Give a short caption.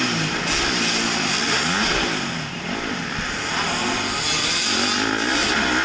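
Onboard sound of a motocross bike's engine, revving up and falling back again and again as the throttle is opened and shut around the dirt track, with a few short sharp knocks along the way.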